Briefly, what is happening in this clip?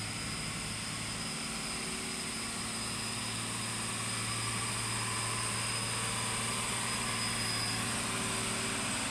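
Diesel engine of a fully loaded Hino 500 wing-box truck labouring up a steep climb.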